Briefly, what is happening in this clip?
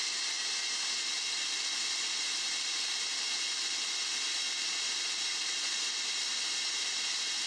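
Lego Technic four-bladed variable-pitch propeller spinning at a steady speed on an electric motor: a steady rushing hiss of air off the blades with a faint, even whine, the speed holding constant.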